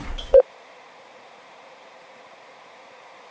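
The end of a man's voice, a short beep about two-thirds of half a second in as the transmission ends, then near silence with a faint hiss.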